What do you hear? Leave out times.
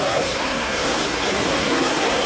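1/10-scale RC drift cars running and sliding around an indoor track, their motors and tyres heard over the steady background noise of a large hall.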